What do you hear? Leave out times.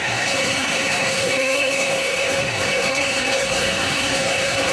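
Victor metal lathe spinning up.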